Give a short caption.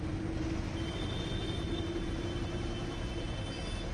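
Belt-driven single-piston air compressor with a 0.5 hp Crompton single-phase motor running steadily.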